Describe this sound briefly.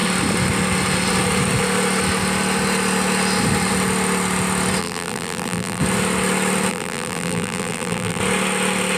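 Engine-driven concrete pouring equipment running loud and steady at an even pitch.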